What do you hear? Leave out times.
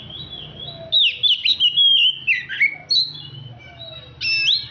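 Oriental magpie-robin singing: loud, sharp whistled phrases that sweep down in pitch, delivered in short bursts with pauses between them.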